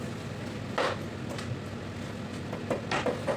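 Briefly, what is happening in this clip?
Sharp metallic knocks and taps from a brass-bodied solenoid valve being handled and knocked against metal.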